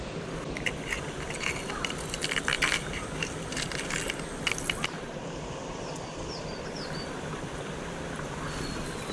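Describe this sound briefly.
Steady rush of stream water.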